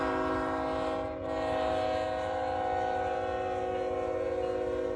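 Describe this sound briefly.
Diesel freight locomotive's air horn sounding a chord.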